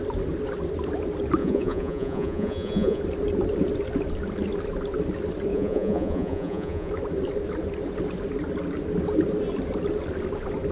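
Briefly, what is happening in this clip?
Aquarium water bubbling steadily, low and muffled.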